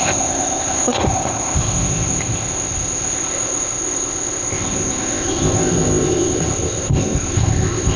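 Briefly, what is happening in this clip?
Steady high-pitched chorus of forest insects, with a few sharp clicks or knocks scattered through it.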